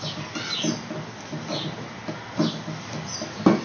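A metal spoon stirring and scraping a thick spice paste around a glass bowl: repeated squeaky scraping strokes about twice a second, with one sharper knock against the bowl near the end.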